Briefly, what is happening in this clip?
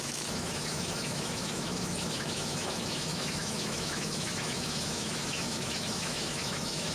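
Playing cards being handled, with light rustles and clicks, over a steady rushing background noise.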